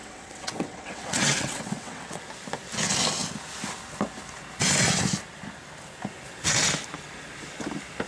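Footsteps wading through deep fresh snow: slow crunching, swishing steps about every two seconds, with a few small clicks between them.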